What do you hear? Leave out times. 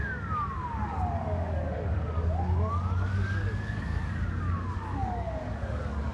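Police car siren wailing in slow, even sweeps.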